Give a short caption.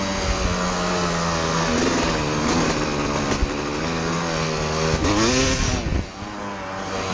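1992 Kawasaki KX250's two-stroke single-cylinder engine under way, revving up and falling back again and again as the throttle is opened and closed on the trail.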